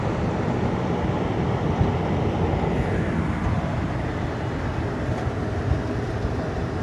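Pickup truck cab noise while driving slowly over packed snow: a steady low rumble of engine and tyres, with a few faint knocks and rattles.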